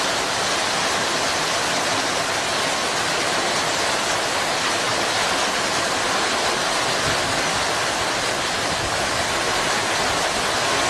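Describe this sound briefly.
Heavy rain falling steadily, a dense, even hiss that holds its level throughout.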